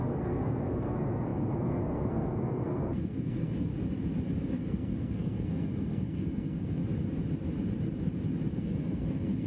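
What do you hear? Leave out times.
Steady noise inside an airliner cabin in flight, from the engines and the air rushing past the fuselage.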